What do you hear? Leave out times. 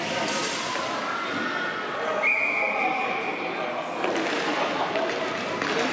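Inline hockey play on a wooden court: irregular clacks and thuds of hockey sticks and skates on the floor and knocks against the rink boards, scattered through the whole stretch.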